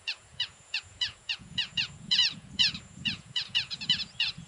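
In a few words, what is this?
birds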